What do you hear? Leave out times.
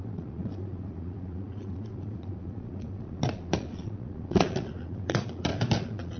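Scissors cutting crochet yarn.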